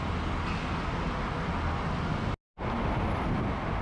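Steady rushing background noise with a deep rumble, broken about two and a half seconds in by a brief gap of total silence where the recording is cut.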